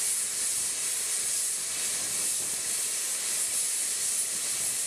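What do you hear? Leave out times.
AH-64D Apache attack helicopter running on the ground, its twin turboshaft engines giving a steady high-pitched whine as the main and tail rotors turn.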